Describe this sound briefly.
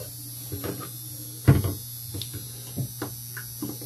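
Steady low electrical buzz from the room's lights.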